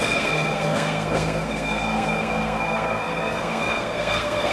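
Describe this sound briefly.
Electric railcar of the Budapest cogwheel (rack) railway running along the track.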